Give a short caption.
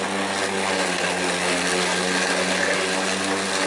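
Kobalt 40V Max brushless cordless lawn mower cutting grass, its electric motor and blade giving a steady hum that dips slightly in pitch now and then as the blade takes load. The self-propel drive is off, so only the blade motor runs.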